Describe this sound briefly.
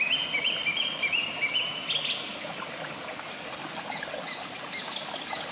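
Small rocky stream running and splashing steadily over stones.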